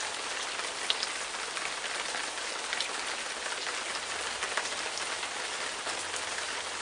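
Steady rain falling: a dense, even hiss with scattered sharper drop ticks, beginning to fade out near the end.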